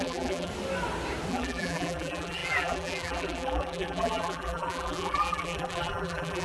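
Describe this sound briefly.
Indistinct voices talking over a steady rushing background noise.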